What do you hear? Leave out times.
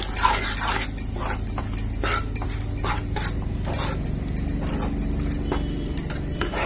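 Wooden spatula stirring and scraping a wet semolina, coconut and milk mixture around a nonstick kadai.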